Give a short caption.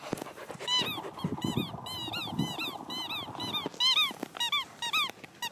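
A squeaky bone-shaped dog toy squeaking over and over as a beagle chews it.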